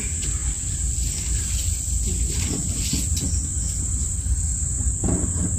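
Insects trilling steadily, a constant high-pitched drone, over a faint low rumble.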